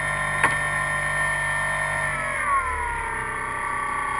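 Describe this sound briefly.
A student-built air boat's propeller motor running with a steady whine, its pitch falling and rising several times as the throttle is eased and opened again.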